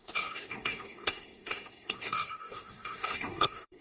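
Metal spatula scraping and clinking against a wide metal pan as onions and spices are stirred in hot oil, in about a dozen irregular strokes with a faint ringing from the pan. The sound cuts off abruptly near the end.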